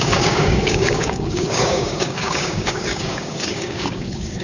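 Wind buffeting the microphone, with irregular splashing steps of someone wading through shallow water.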